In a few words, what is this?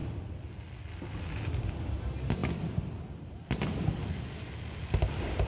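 fireworks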